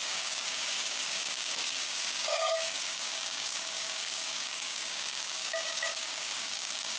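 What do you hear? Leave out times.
Chicken thigh fillets sizzling in hot olive oil in a cast-iron skillet as they sear, with a few short clinks of metal tongs against the pan.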